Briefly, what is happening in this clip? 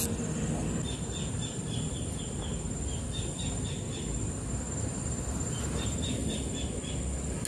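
Insects buzzing steadily at a high pitch, with repeated short trains of chirping pulses, over a low background rumble.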